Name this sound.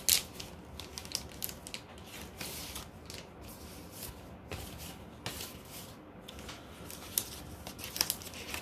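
packaging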